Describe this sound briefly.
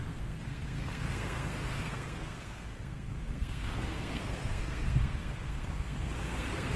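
Small surf waves washing onto the beach.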